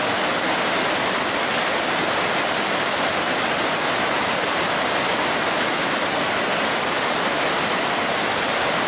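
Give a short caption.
Yoro Falls, a tall waterfall and the rocky cascade below it, heard up close: a loud, steady, even rush of falling and tumbling water.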